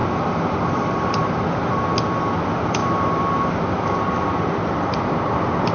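Steady, even rumble of a ship's machinery while under way during trials, with a faint high beep that sounds on and off about once a second.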